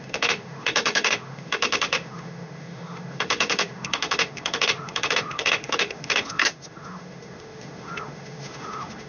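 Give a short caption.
A wood chisel being struck in quick runs of rapid taps as it chops into a hardwood joint line, the runs separated by short pauses.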